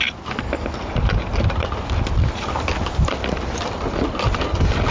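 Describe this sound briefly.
Hand-pump flit sprayer being fitted into a plastic bottle: scattered clicks and knocks of the brass and plastic fittings.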